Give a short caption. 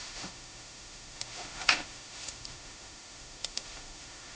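Typing on a computer keyboard.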